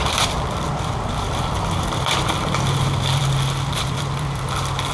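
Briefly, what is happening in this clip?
Parts being handled and rummaged through: irregular rustling and crackling with a few sharp clicks.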